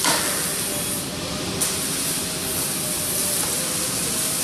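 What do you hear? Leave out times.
Robotic MIG welding arc sizzling steadily, with sharp crackles now and then.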